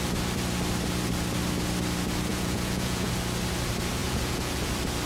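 Blank videotape playback noise: a steady low hum and hiss, with faint regular ticks about three a second.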